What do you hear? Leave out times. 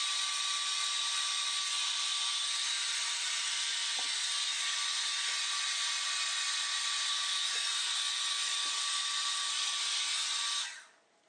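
Hair dryer blowing air across wet acrylic paint to push it over the canvas, running steadily with a constant whine.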